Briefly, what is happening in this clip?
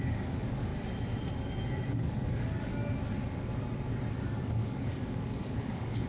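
Steady low hum and rumble of a warehouse store's background noise, with a few faint small clicks.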